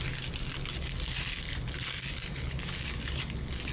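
Crepe paper crinkling as a cut strip of it is twisted between the fingers, a light, irregular rustle.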